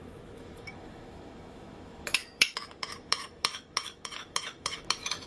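A metal spoon clinking against a small ceramic bowl and the rim of a stainless steel mixing bowl as honey is scraped out: a quick run of about a dozen sharp clinks, roughly four a second, starting a little over one and a half seconds in.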